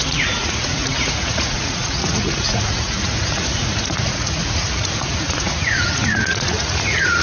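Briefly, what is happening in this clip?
Steady rain with scattered drip clicks.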